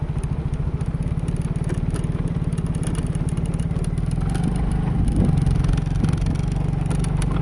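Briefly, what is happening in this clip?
Yamaha Mio scooter's four-stroke single-cylinder engine running steadily while riding, its note shifting a few times.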